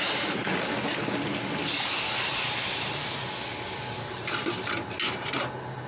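Hot aluminium casting quenched in a pot of water, hissing loudly as it goes in, surging again about one and a half seconds in, then fading. A few sharp clinks of metal about four and a half seconds in.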